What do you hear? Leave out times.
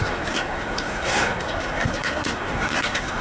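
Tasmanian devil crunching on bone as it feeds.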